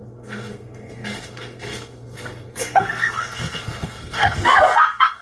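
A person laughing in quick bursts from about three seconds in, loudest near the end, over a steady low hum; before that only faint light taps.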